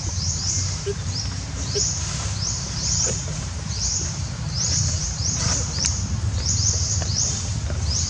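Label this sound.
insects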